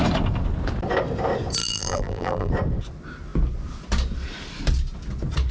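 A series of knocks and clinks over a low rumble, with one brief ringing clink about one and a half seconds in.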